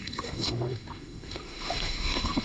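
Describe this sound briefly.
Spinning reel being cranked on a jigging rod.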